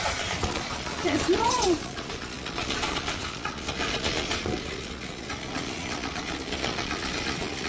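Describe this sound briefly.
Coin deposit machine running, a rapid, steady mechanical rattling of coins being sorted and counted as they are fed in.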